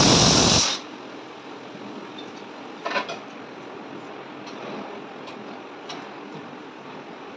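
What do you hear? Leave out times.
Cooking sounds at a wok on a gas stove.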